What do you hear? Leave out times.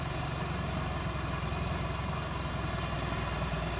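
Modified off-road 4x4's engine running steadily at low revs, a low even rumble.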